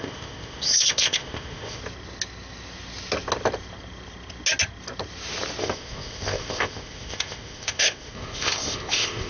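Pliers gripping and turning plastic compression fittings on a water heater's supply lines, which are being tightened to stop a slow leak. Short clicks and scrapes come at irregular intervals.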